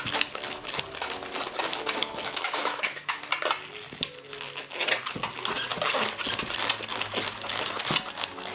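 Inflated 260 latex modelling balloon squeaking and creaking as hands twist it into small bubbles, a dense, irregular run of rubbery squeaks.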